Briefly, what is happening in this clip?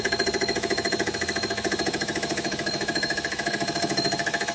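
Mini lathe taking an interrupted cut on a cast flywheel rim: the tool knocks rapidly against the high spots each turn because the rim is not yet a true circle, over a steady motor whine.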